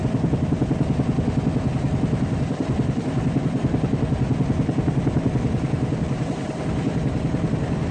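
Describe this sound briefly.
Helicopter in flight, heard from inside its cabin: a steady, loud mix of rotor and turbine noise with a few low steady tones.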